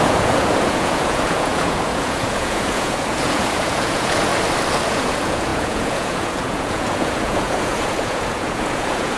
三貂角, New Taipei City - Sound of the waves
On the coast, Sound of the waves
Zoom H6 MS mic+ Rode NT4
Gongliao District, New Taipei City, Taiwan, 21 July 2014